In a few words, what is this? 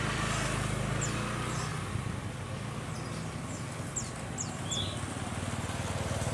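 road traffic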